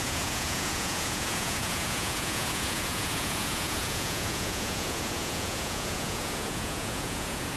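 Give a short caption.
Waterfall whitewater rushing over rock close by: a loud, steady, even rush.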